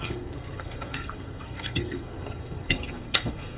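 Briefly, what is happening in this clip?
Metal fork clinking and scraping against a glass baking dish while twirling noodles, with about seven sharp clinks that ring briefly.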